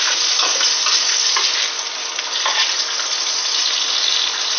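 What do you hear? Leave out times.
Winter bamboo shoots and cured pork sizzling as they are stir-fried in a wok, with the spatula clicking and scraping against the metal.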